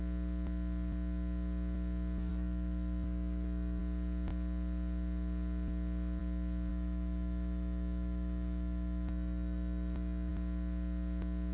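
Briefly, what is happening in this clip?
Steady electrical mains hum, a low buzzing tone with its overtones.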